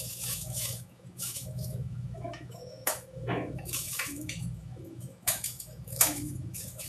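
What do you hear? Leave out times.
Thin plastic bag rustling and crinkling in irregular bursts as hands work inside it, over a faint low hum.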